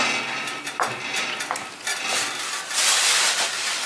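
Wooden spoon stirring a thick tomato sauce with smoked pork bones in an enamelled pot, with a few light knocks of the spoon against the pot in the first two seconds. A brief hiss follows about three seconds in.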